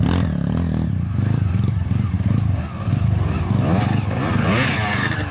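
Dirt bike engines revving hard under load as two off-road motorcycles climb a muddy bank one after the other, close by. Their pitch rises and falls with the throttle.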